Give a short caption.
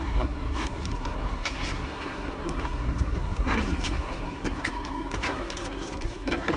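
Twin V8 outboard engines idling with a steady low rumble, with scattered clicks and knocks from fishing gear on deck.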